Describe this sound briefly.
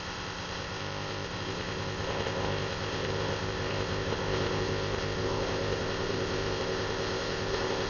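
A steady hum with many evenly spaced overtones, unchanging in pitch and level.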